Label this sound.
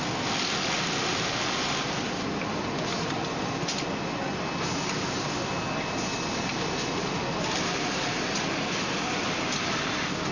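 pocket welting machine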